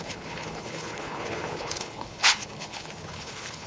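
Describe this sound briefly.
Dry pine-needle tinder bundle catching fire from a friction-fire coal: scattered sharp crackles and snaps.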